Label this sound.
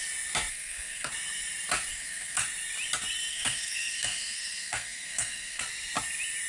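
chopping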